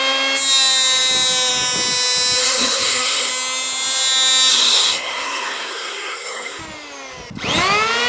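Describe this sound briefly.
Electric hand planer spinning up with a rising whine.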